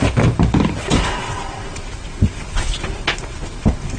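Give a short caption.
Exhaust heat wrap being wound by gloved hands around an exhaust up pipe with a flex section held in a bench vise: rustling of the wrap with irregular knocks and taps as the pipe and wrap are handled.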